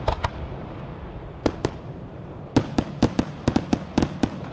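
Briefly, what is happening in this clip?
Fireworks firing. Two loud bangs come first.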